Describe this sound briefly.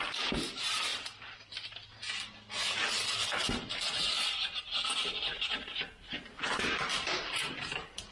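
Scraping, rubbing and sharp knocks as a homemade carbide cover is trimmed and fitted onto a snowmobile ski's runner.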